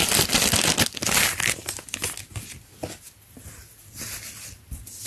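Clear plastic bag being handled, crinkling and crackling in irregular bursts, busiest in the first couple of seconds and then sparser.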